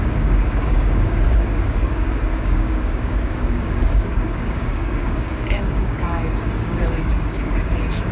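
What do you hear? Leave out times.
Steady road and engine rumble heard inside the cabin of a moving car.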